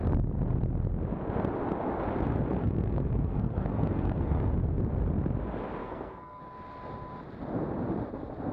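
Wind buffeting the microphone in flight under a paraglider, easing a little after about six seconds. About six seconds in, the homemade Arduino acoustic variometer sounds one steady high tone lasting about a second and a half.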